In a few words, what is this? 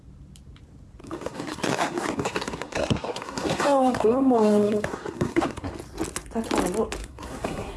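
crinkling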